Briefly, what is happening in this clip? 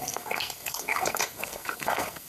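Tooth-shaped gummy jelly being bitten and chewed close to the microphone: a constant, dense run of sharp mouth clicks and smacks.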